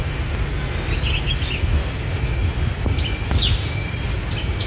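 Outdoor ambience: a steady low rumble of city noise in the background, with small birds chirping now and then in the trees. A single tap sounds about three seconds in.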